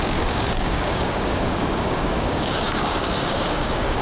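Penn Slammer spinning reel being cranked, its rotor and gears whirring in two spells of winding, over the steady wash of surf.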